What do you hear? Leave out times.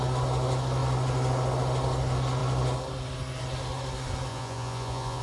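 Petrol pump dispensing fuel.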